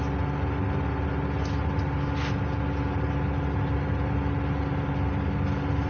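Gas stove burners under a pan of potatoes at a rolling boil: a steady low rumbling drone, with a couple of faint clicks about one and a half seconds in.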